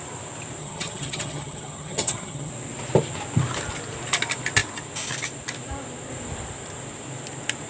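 Light clicks and knocks of a clear plastic action-camera housing being handled and set down on a desk, with a duller knock about three seconds in and a quick run of clicks around five to six seconds. A steady high-pitched whine continues underneath.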